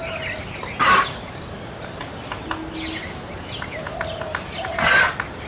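Fulvous-breasted woodpecker pecking at wood: scattered light taps. Two louder, short, harsh bursts stand out, about half a second in and near the end.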